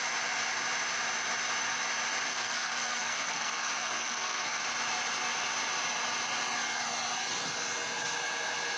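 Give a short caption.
Heat gun running steadily, its fan blowing hot air over the freshly poured paint and resin.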